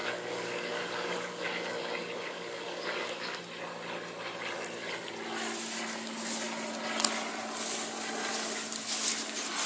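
Steady hum of a distant engine, its pitch dropping about halfway through, with a few light clicks near the end.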